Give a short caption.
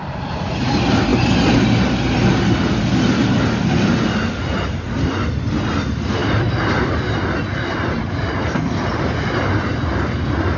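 Container freight train led by NR class diesel-electric locomotives approaching and passing.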